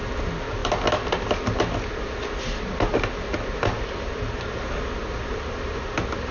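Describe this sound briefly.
Screwdriver working the small screws out of a laptop's plastic bottom case: light, irregular clicks and taps in small clusters, with pauses between them.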